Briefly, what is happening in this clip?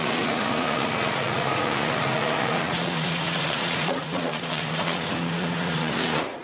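The fading rumble and patter of debris after an open-pit rock blast.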